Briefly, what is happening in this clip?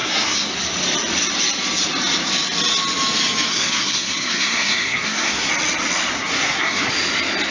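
Engines and propellers of an ATR 72-500 twin turboprop on landing approach: a loud, steady drone with a whine that slowly falls in pitch as the aircraft passes.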